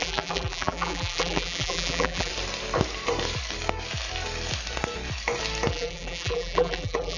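Chopped onions sizzling in hot olive oil in a stainless steel pot while a wooden spoon stirs them. The spoon knocks and scrapes against the pot about twice a second.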